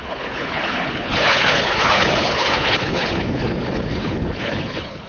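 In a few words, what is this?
airplane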